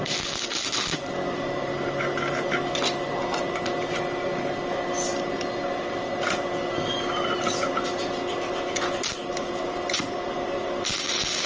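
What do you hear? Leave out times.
Metal handling: a threaded steel rod and its hex nut shifted and turned in the jaws of a bench vise, giving scattered metallic clicks and two brief scraping rasps, over a steady hum.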